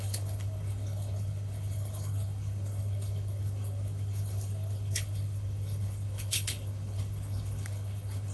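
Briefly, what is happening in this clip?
A steady low hum with a few scattered sharp clicks and taps.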